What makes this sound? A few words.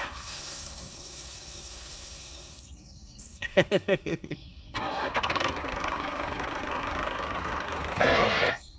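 rice scooping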